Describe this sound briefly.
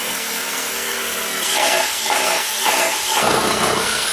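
A cordless drill bores a starter hole through a plywood top.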